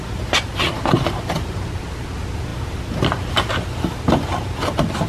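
Cat's paw scraping and tapping inside a cardboard box as she fishes for a toy: a scatter of short, faint scratches and knocks, bunched about half a second in and again in the second half.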